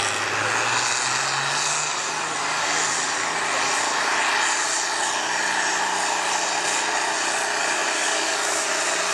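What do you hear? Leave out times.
International Harvester farm-stock diesel tractor pulling a weight-transfer sled at full throttle. The engine runs loud and hard.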